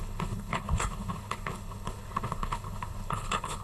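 Irregular light clicks and taps of hard plastic and metal parts being handled, with the loudest click about a second in: an electric iron's plastic handle being fitted and a screwdriver working at the wire terminals inside it.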